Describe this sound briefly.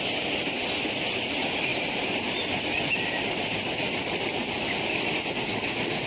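Water running along a narrow concrete channel, over a steady high chirring of insects.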